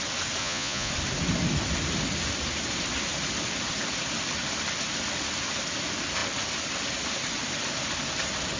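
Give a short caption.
Heavy rain falling steadily, a continuous hiss over the yard and porch.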